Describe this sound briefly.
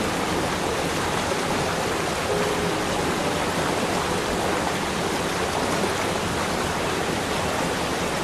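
Water rushing steadily down a cascading waterfall over rock ledges, an even full-bodied rush with no breaks.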